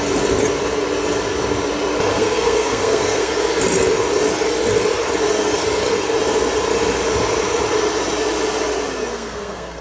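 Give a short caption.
Kenwood electric hand mixer beating butter in a glass bowl, its motor running at a steady pitch with the beaters churning.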